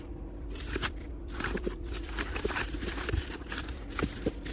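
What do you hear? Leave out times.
Cardboard shipping box and bubble wrap being handled and opened.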